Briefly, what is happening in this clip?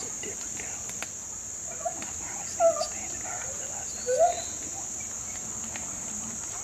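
Steady high drone of insects, with scattered short chirps.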